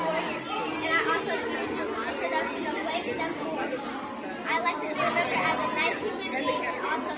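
Many people talking at once in a large hall: a steady babble of overlapping children's and adults' voices, with no single voice standing out.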